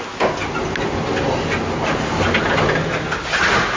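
1997 KONE Monospace machine-room-less traction elevator operating, heard from inside the car: a steady low mechanical rumble with a few sharp clicks, and a brief louder rush of noise near the end.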